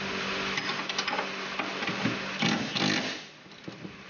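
Tool work on a car's rear leaf-spring shackle: short rattling bursts and knocks from a cordless impact driver and the metal parts, over a steady hum that stops about three and a half seconds in.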